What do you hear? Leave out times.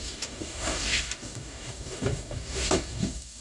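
Scattered light knocks, clicks and rustling from a person moving about a cluttered room.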